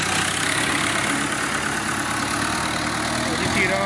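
New Holland 640 tractor's diesel engine running steadily under load as it pulls a potato digger through the soil.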